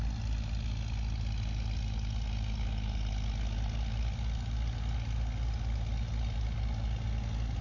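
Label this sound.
bulldozer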